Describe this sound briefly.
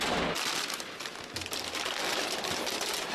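Industrial noodle-dough mixer running, its steel paddle churning flour in a stainless-steel trough with a dense, crackling rush over a low rumble.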